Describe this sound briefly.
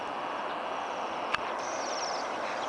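A flock of Bohemian waxwings in a birch calling continuously, many birds at once giving their high, ringing trills.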